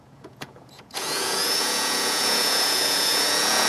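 Cordless drill driver driving a self-tapping sheet metal screw. About a second in, after a couple of light clicks, the motor starts and runs steadily, with a high whine that rises a little as it comes up to speed and then holds.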